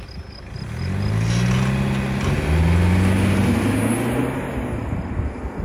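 Mercedes-Benz E 220d's two-litre four-cylinder diesel accelerating hard from a standstill in Sport mode. The engine note rises, drops once at a gear change about halfway through, climbs again, then fades as the car drives away.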